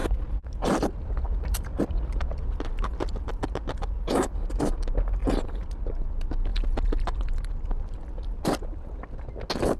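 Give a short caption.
Close-up eating sounds of noodles: chewing and slurping, with chopsticks scraping the bowl. It comes as an irregular string of short, wet smacks and clicks.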